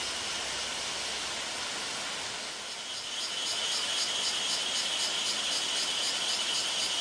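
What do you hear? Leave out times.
Small waterfall cascading over rocks into a pool, a steady rush of water, overlaid with cicadas buzzing in a high, fast-pulsing drone.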